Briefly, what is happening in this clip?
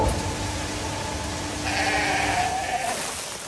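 Sheep bleating.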